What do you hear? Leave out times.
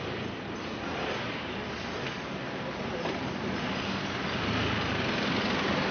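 Outdoor street ambience.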